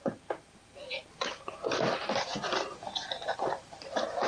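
Cardboard model-kit box being opened by hand: irregular scrapes, crinkles and light knocks of the card box and lid, the sharpest about two seconds in.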